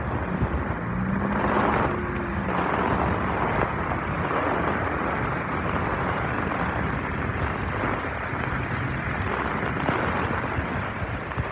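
Steady rain with cars driving past on a flooded road, their tyres swishing through standing water. A short low tone about a second in.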